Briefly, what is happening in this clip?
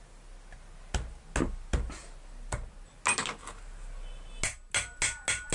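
Sharp metal taps on the body of a half-horsepower domestic booster water pump as its housing is knocked into seat. A few scattered knocks come first.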